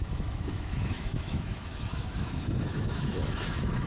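Wind buffeting the microphone in irregular low gusts, over the fading rumble of a departing steam-hauled train as it recedes into the distance.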